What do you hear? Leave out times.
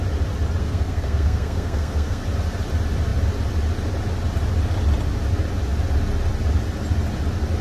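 Diesel engine of a semi truck idling steadily, a low, even rumble.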